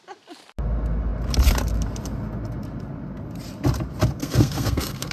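Items being moved around in a refrigerator while searching it, with scraping and several sharp knocks of containers over a steady low rumble.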